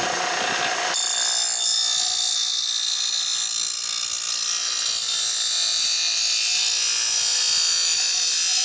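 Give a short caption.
Black & Decker Firestorm bench grinder's stone wheel running steadily while a steel lawn mower blade is pressed against it to sharpen the cutting edge's bevel.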